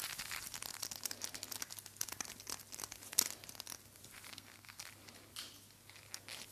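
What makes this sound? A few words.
crinkling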